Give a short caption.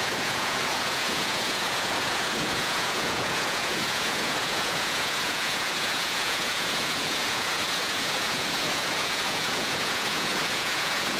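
A Kerala temple-festival fireworks barrage (vedikettu): crackers and shells bursting so fast that they merge into one steady wall of noise. It is loud enough to hold the recording at its limit throughout.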